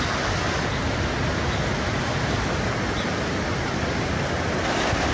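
Steady wash of ocean surf with wind. About four and a half seconds in it grows louder and fuller as waves break over a rocky shore.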